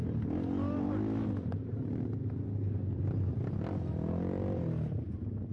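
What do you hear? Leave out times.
Two-stroke racing kart engines running over a steady low drone.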